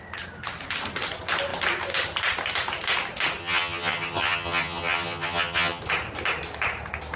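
Hand clapping close by, about five or six claps a second, with fainter clapping behind it; it stops near the end.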